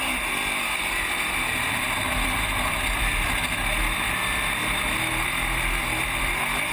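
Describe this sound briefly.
Race car engine heard from inside the cockpit at racing speed, its pitch climbing and falling over and over as the driver gets on and off the throttle around the track, over a constant rush of wind and road noise.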